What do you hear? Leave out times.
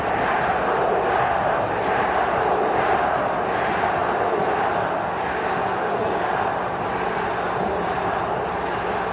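Large football stadium crowd: a steady, continuous din of many voices.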